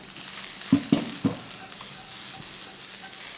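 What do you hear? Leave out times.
Chopped onion frying in hot oil with mustard seeds, curry leaves and dried red chillies in a non-stick pan, sizzling steadily as it is stirred with a spatula.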